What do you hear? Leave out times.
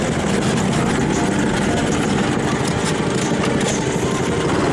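A Briggs & Stratton 144cc single-cylinder four-stroke engine runs steadily, driving a small homemade truck along.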